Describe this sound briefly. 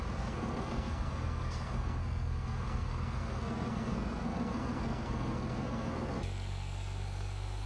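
Dodge pickup's 24-valve Cummins turbo diesel running as the truck slowly pulls a dump trailer.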